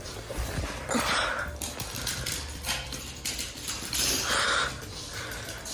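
Small terrier moving about during fetch: faint scattered tapping of its claws on the floor, and a short breathy huff about three-quarters of the way through from the dog, which is hoarse from barking.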